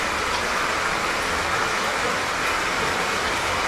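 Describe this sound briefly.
Light, soft rain falling steadily, an even hiss that never lets up.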